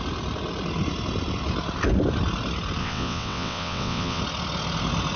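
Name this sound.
truck door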